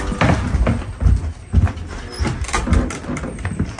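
Footsteps on a wooden porch floor and wooden steps: irregular hollow knocks on the boards, a few a second.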